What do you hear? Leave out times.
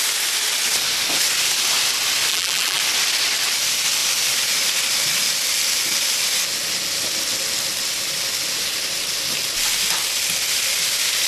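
Egg batter sizzling on a hot griddle for egg-roll kimbap, a steady hiss.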